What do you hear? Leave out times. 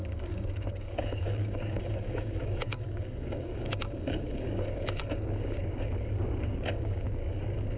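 Wind buffeting the microphone of a handlebar-mounted camera on a bicycle rolling downhill at about 20 to 33 km/h, a steady low rumble.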